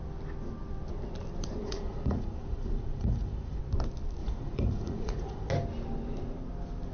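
Torn pieces of watercolour paper handled and pressed down, with a glue stick rubbed over paper. About five sharp knocks come through the middle.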